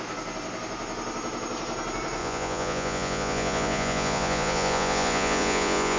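A steady machine drone with a fast, even pulse running through it, growing louder toward the end; the uploader takes the noise to be a washing machine running.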